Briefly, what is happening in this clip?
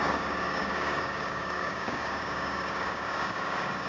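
The logger/baler's Detroit diesel engine running steadily at idle.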